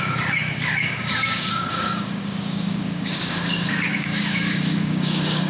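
Birds calling with short chirps and level whistles, over a steady high-pitched insect drone and a low steady hum.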